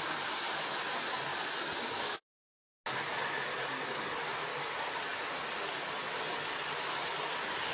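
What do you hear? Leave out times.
Model trains, an Intercity 125 among them, running round the track loops.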